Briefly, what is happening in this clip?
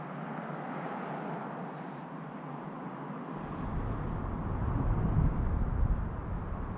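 Steady rushing noise of wind and bicycle tyres on a concrete overpass deck, with road traffic below.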